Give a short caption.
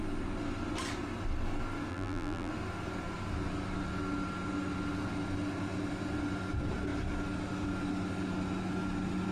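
Honiture Q5 robot vacuum running in edge-cleaning mode along the wall, its suction fan and brushes giving a steady hum with a high whine.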